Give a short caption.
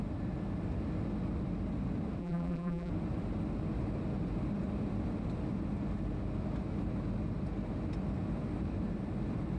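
Airbus A320 cabin noise on approach, heard from a window seat beside the wing: a steady low rumble of the turbofan engines and rushing air, with a faint steady whine above it and a couple of faint ticks early on.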